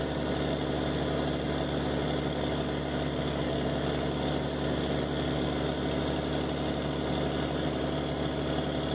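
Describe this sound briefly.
Engine of an engine-driven pump running steadily under automatic throttle control at about half throttle, holding a constant speed while the pump builds pressure toward its set target.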